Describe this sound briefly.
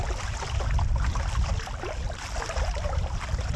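Water swishing and splashing along a kayak's hull as it is paddled, over an uneven low rumble.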